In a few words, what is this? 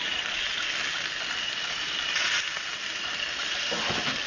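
rain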